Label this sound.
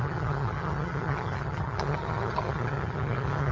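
ambient rumble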